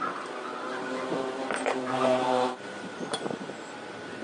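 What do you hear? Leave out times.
Metal clicks and knocks as a starter motor's housing and parts are handled and fitted together on a workbench.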